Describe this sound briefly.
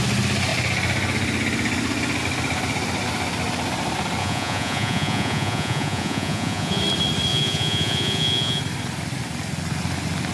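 Traffic on a waterlogged road: vehicle engines running as auto-rickshaws and motorcycles drive through standing water.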